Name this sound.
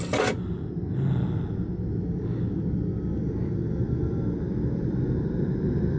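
rumble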